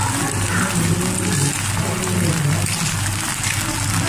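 Beaten eggs sizzling in hot ghee in a frying pan, a steady hiss with light crackling.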